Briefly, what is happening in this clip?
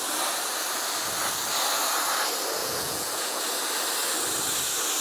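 Dry ice blaster running at maximum power: a loud, continuous hiss of compressed air and dry ice pellets blasting from the nozzle.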